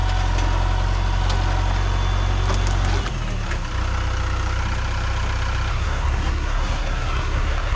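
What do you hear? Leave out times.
Mahindra compact tractor's diesel engine running steadily while it works a log grapple.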